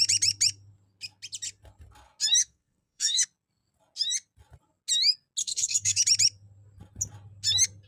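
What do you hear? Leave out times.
Male olive-backed sunbird singing.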